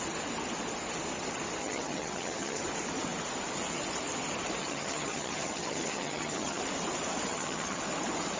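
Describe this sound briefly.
Rocky stream rushing over and between boulders below a waterfall: a steady, even rush of white water.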